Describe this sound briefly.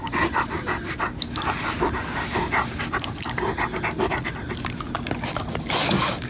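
Rottweiler panting quickly while it play-bites and mouths a hand, its mouth making many small clicks.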